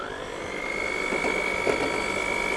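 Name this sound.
hand mixer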